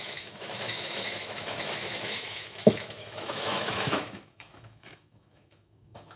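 Chocolate breakfast cereal poured from its plastic liner bag onto a plate: a dense pattering of small pieces with the plastic crinkling. It stops just before four and a half seconds in, leaving a few faint clicks.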